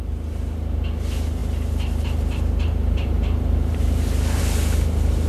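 Steady low rumble of a car, heard from inside the cabin, with a few faint ticks in the middle.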